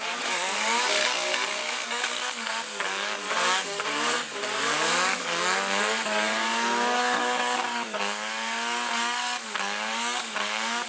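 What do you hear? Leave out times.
Engines of two Nissan 1400 pickups revving hard through burnouts at the drag strip start line, with tyres squealing and spinning.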